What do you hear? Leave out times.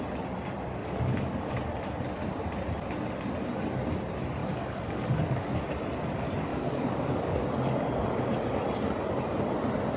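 OO gauge model trains running on the track: a goods train's wagons and brake van rolling past.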